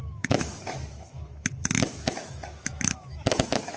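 Fireworks display going off: a quick series of sharp bangs and crackling bursts, several coming in tight clusters, over a low background rumble.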